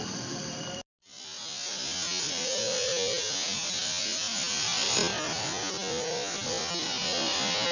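Homemade sugar rocket motor, potassium nitrate and sugar propellant, hissing steadily as it ignites while the rocket is still on the pad. The sound cuts to silence briefly about a second in, then the hiss comes in and grows a little louder near the end.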